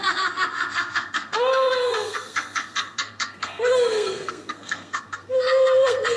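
A young woman crying out and laughing at the burn of ghost pepper instant noodles: rapid gasping, sobbing laughter broken by three drawn-out wails about two seconds apart.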